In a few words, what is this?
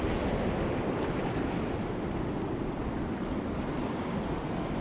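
wind and surf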